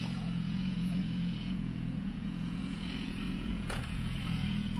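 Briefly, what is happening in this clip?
City street sound: a steady low engine hum with traffic passing and voices in the background.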